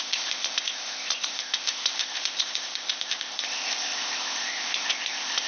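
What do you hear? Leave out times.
Wood-carving chisel being struck by hand on its handle, driving it into a wooden block with sharp knocks.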